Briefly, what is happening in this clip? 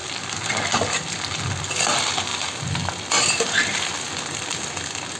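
Sago pearls and crushed peanuts being stirred in hot oil in a stainless steel pan with a metal spoon: a steady frying sizzle, with scrapes and several sharp clinks of the spoon against the pan.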